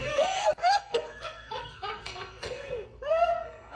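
A man laughing in several separate bursts, the loudest about a second in and again near the end.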